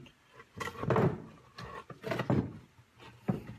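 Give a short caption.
OSB boards knocking and scraping together as the finger-jointed sides of a beehive box are pushed into place in a dry fit. A series of wooden knocks.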